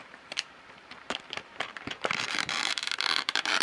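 Hands working a clear plastic Funko Pop display disc free from its packaging: scattered clicks and taps, then a denser stretch of plastic rustling and scraping over the second half.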